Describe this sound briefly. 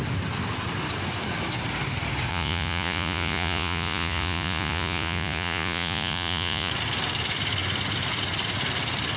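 Vehicle engines idling steadily in stopped street traffic.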